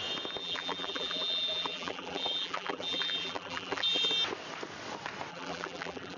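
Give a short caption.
New Year fireworks and firecrackers popping and crackling densely.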